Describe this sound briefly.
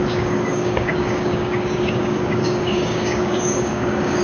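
Outdoor ambience.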